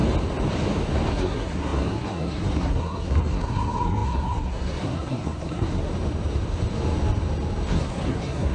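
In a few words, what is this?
subway train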